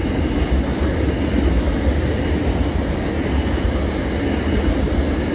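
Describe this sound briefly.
Freight train's hopper wagons rolling past, steel wheels running over the rails in a steady heavy rumble with a thin, faint wheel squeal.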